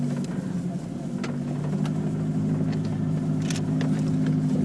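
Engine of a vehicle towing a sled on a rope, running steadily. Its note drops away about half a second in and picks up again a second later, with a few sharp clicks over it.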